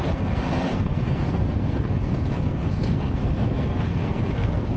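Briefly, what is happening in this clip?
Passenger train running at speed, heard from outside an open coach door: a steady, loud rush of wind and wheel noise from the track.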